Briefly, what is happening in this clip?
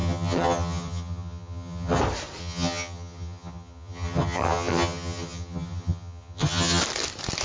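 Cardboard boxes and packaging being handled and set down on a hard table: irregular rustling, scraping and knocks, with crinkling from plastic-wrapped cable coils.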